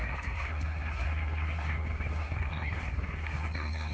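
An engine running steadily, an even low hum with no change in speed.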